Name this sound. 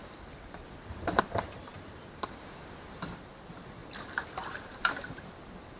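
water splash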